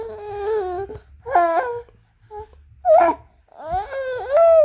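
A baby of just over three months cooing and babbling. First comes one long, held coo, then three shorter ones with rising and falling pitch.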